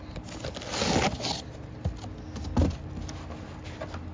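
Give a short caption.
Packaging being handled: plastic bags around ceiling fan parts crinkling and a cardboard box shifting, in short scattered rustles.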